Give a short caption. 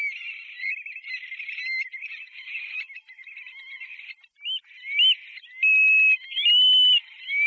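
Stone-curlews calling: a dense, loud run of high whistled notes, many sliding up or down, overlapping and repeated without pause.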